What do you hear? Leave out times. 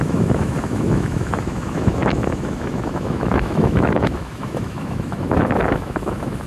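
Suzuki SX4 driving down a loose gravel track: tyres crunching and stones popping and knocking irregularly under the car, with wind buffeting the microphone.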